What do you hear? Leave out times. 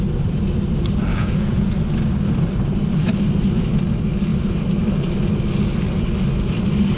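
Wind buffeting a GoPro action camera's microphone, with mountain-bike tyres rumbling over a gravel forest track. Scattered sharp clicks and rattles from the bike run through it.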